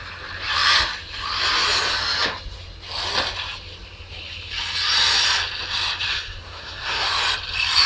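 Radio-controlled off-road cars running on a dirt track, their tyres scrabbling on the loose surface in repeated swells as they pass.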